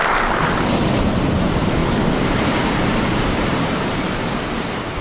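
An audience applauding steadily after a speech, a dense even rush of clapping that fades out near the end.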